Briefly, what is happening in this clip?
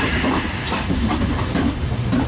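Double-deck electric passenger train passing close by, its wheels screeching against the rails with a loud, high-pitched rail squeal over the rumble and clatter of the wheels.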